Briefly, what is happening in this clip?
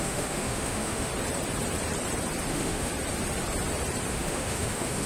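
Heavy rain falling steadily, an even, unbroken hiss with a brighter high edge to it.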